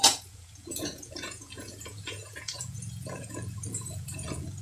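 A steel spoon clinks once against a metal kadhai, then a run of faint ticks and crackles from onion-tomato masala frying with spices in the pan.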